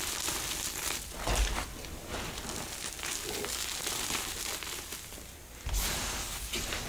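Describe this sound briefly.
Hands squeezing and crumbling gravelly soil mixed with powdery gym chalk: a continuous gritty crunching and crackling of grains, with a few dull thumps as the hands press into the ground.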